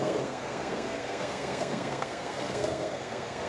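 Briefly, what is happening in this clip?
Electric hand mixer running steadily, its beaters churning a stiff mix of butter and granulated sugar in a stainless steel bowl.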